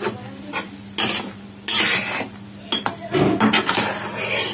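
Spatula stirring drumstick-leaf curry in a metal pan: irregular scrapes and knocks against the pan, a longer scrape about two seconds in and a busier run of scraping between about three and four seconds in.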